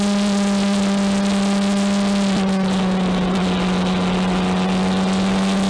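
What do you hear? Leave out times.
Motorcycle engine running at a steady cruising speed, heard loudly from on the bike.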